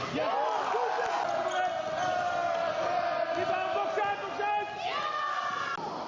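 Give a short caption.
Basketball game sounds in a sports hall: a ball bouncing on the court and many short high squeals from sneakers on the floor, with players' voices calling.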